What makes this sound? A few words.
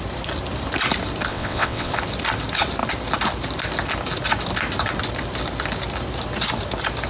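dog licking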